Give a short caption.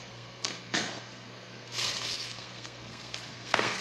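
Handling noises at a table.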